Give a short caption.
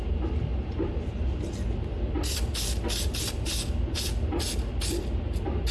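Aerosol can of cleaning oil sprayed in many short hissing bursts, soaking rusted shotgun action parts.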